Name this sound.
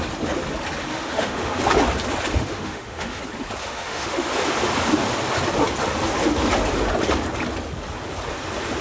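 sea waves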